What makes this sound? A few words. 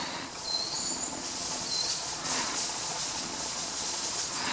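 bird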